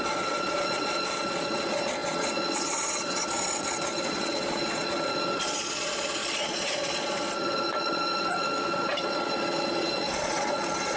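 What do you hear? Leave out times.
Wood lathe running while a hand-held turning tool cuts a large spinning block of wood: a steady high whine under a rough scraping hiss that comes and goes as the tool bites.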